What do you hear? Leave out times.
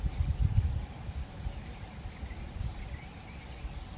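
Birds chirping outdoors.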